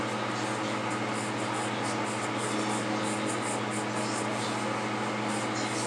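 Pencil scratching on drawing paper in short, light sketching strokes, over a steady low hum.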